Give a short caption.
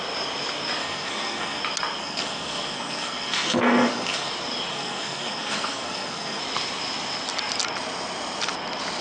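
A cricket chirring steadily at a high pitch in the background.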